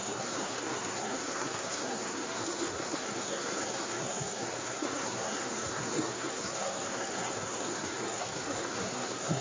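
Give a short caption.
River water rushing over rocks in shallow rapids, a steady rush of white water.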